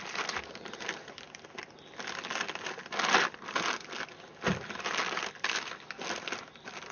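Green plastic ration-pack pouch crinkling as it is handled and unpacked, in irregular rustles with a few sharper crackles.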